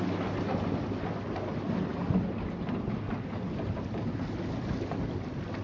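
Outboard motor of a Stabicraft 2050 aluminium boat running steadily under way, a low hum under heavy wind rumble on the microphone and the hiss of water along the hull.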